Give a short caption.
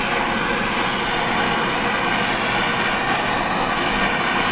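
Handheld butane torch burning with a steady rushing hiss as its flame plays over the candy.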